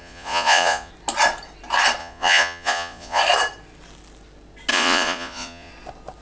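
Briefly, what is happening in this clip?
A spatula scraping sticky date-and-nut mixture out of a metal kadhai.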